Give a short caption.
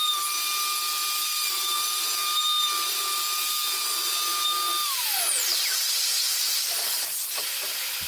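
Festool plunge router on a milling sled, running at a steady high whine as it flattens an oak slab with epoxy-filled cracks, over a constant rushing noise.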